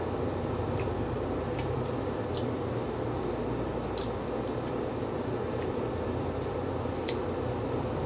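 A person eating with her hands and chewing, with scattered small wet clicks and smacks at irregular moments, over a steady background hum.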